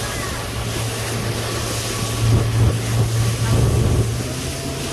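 The engine of a 20-foot Angler motorboat running steadily under way, a constant low hum, with wind and water rushing past the hull.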